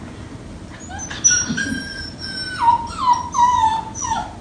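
Puppy whining while held still, unhappy about the restraint: a long high whine starting a little under one and a half seconds in, then a string of shorter whines that drop in pitch.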